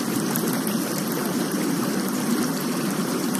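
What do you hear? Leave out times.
Steady water ambience: an even rushing hiss with faint, scattered drip-like clicks.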